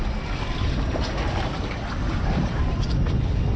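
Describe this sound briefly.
Wind buffeting the microphone and water lapping against the hull of a drifting boat, a steady low rumble with a few faint ticks.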